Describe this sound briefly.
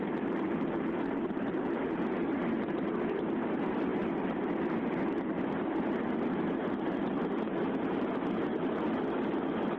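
Loud, steady road noise inside a car cruising at about 90 km/h: engine, tyres and wind blending into one even noise.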